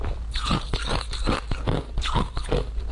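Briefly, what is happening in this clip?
Frozen shaved ice being bitten and chewed.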